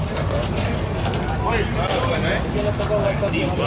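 Field ambience at a baseball game: distant voices of players calling out over a steady low background noise, with one sharp click about two seconds in.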